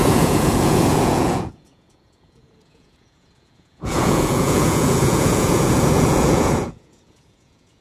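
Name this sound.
balloon burner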